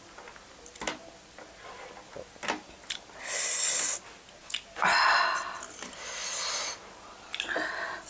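Close-up eating sounds of spicy black bean noodles eaten by hand: scattered small wet mouth clicks, with two longer hissing noises about three and a half and five and a half seconds in.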